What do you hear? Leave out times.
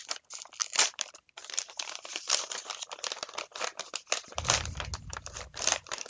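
Cardboard and paper mailer packaging of a vinyl LP being opened by hand: continuous irregular rustling, crinkling and tearing, with a few dull low bumps as the package is shifted about.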